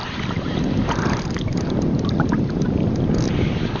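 Wind rumbling on the microphone over water sloshing, with scattered faint clicks from the fishing reel as a hooked sea bass is wound in.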